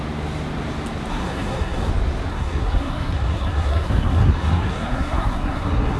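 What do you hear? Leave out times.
Diesel buses running in city street traffic, with a steady low engine rumble throughout.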